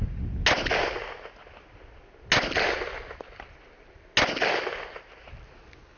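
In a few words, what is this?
pistol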